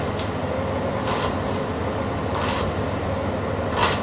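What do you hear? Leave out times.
Kitchen knife slicing an onion on a wooden cutting board: irregular knocks of the blade against the board over a steady background hum.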